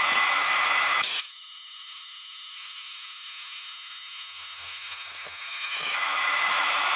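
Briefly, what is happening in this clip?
AC TIG welding arc on aluminum sheet, buzzing and hissing steadily as a corner seam is welded.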